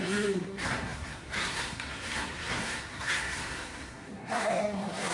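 Scuffling of bodies and clothing against a foam wrestling mat as two women grapple, with short breaths between. There are wordless voice sounds near the start and again near the end.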